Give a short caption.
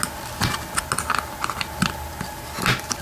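Small metal lock parts clicking and rattling as a brass lock cylinder's plug and its steel cam are worked apart by hand.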